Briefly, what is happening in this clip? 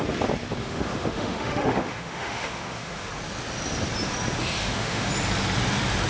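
Road traffic heard from inside a moving vehicle: engine and road noise.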